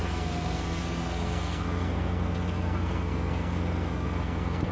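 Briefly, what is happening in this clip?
Blockbuster firewood processor running steadily as it cuts and splits softwood logs. A hissing rush rises and falls away several times as the machine cycles, over a few faint knocks of wood.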